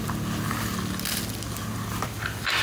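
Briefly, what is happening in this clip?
Small zippered silicone pouches being unzipped and handled, their contents tipped out into a glass bowl: a string of short zipping, rustling and crinkling sounds with pauses between.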